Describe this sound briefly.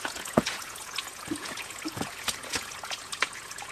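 Spring water trickling from a wooden log spout and splashing onto rocks, with many sharp drips.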